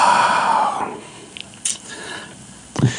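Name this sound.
sigh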